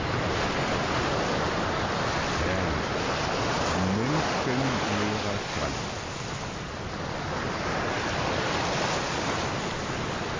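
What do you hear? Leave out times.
Surf washing onto a sandy beach, a steady rushing noise, with wind on the microphone.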